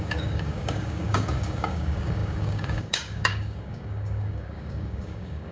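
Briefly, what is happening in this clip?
Metal kitchen tongs clicking and tapping against a non-stick frying pan and a ceramic plate while pan-fried momos are lifted out.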